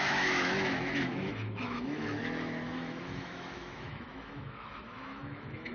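Drift car's engine revving hard with its tyres squealing through a smoky sideways slide. Loudest in the first second, then fading as the car moves away.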